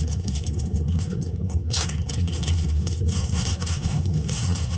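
Thin plastic wrap on a fresh pack of trading-card sleeves being torn open and crinkled in the hands: irregular crackles, the sharpest snap about two seconds in, over a steady low hum.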